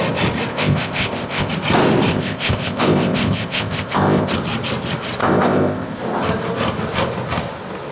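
Hand saw cutting through a small piece of wood with fast, even back-and-forth strokes, heavier strokes about once a second, and one sharper stroke near the end.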